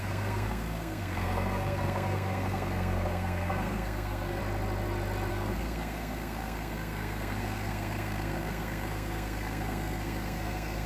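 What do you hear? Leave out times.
JCB 3DX backhoe loader's diesel engine running steadily.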